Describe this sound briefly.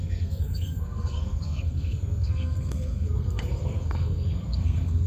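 Birds chirping and calling, scattered short chirps and whistles over a steady low rumble.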